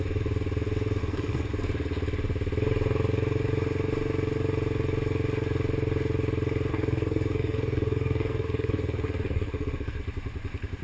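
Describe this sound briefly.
Adventure motorcycle engine running under way on a gravel road, heard from on board. The note shifts several times as the rider changes gear and throttle.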